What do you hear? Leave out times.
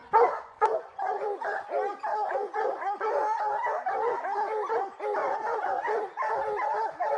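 Pack of English bear hounds baying at a tree, the tree bark of dogs holding a treed bear.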